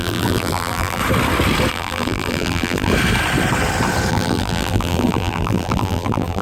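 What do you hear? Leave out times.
Horse's hooves clip-clopping steadily as a horse-drawn carriage (calèche) moves along.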